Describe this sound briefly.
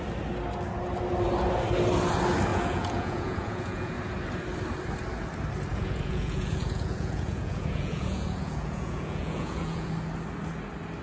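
Motor vehicles passing on the road alongside: a steady traffic rumble.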